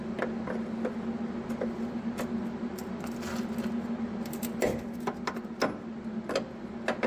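Metal clicks and clinks of a wrench being fitted to and worked on a steel brake line flare nut, over a steady low hum. The sharpest click comes about four and a half seconds in, with several more after it.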